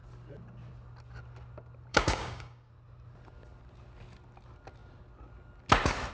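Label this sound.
nail gun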